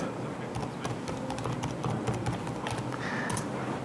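Typing on a computer keyboard: light, irregular key clicks with a somewhat louder click near the end.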